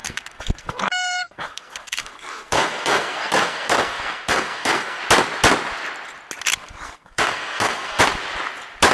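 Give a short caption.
Rapid .45 ACP pistol shots from a 1911, fired in quick runs of pairs with short pauses between strings.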